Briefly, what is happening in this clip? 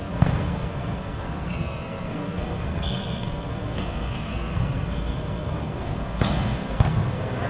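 A volleyball being struck and bouncing on a wooden gym floor: about five separate thumps spread out.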